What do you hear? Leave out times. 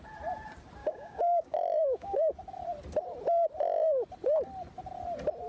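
Spotted dove cooing over and over in dense runs of short, arching coos with brief gaps: the stuttering 'cà lăm' coo used as a decoy call to draw wild doves to a trap.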